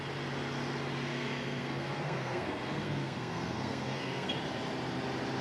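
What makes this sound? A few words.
motorcycle engine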